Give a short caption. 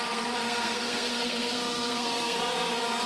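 IAME X30 125 cc two-stroke racing kart engines running at high revs on track, a steady buzzing drone with little change in pitch.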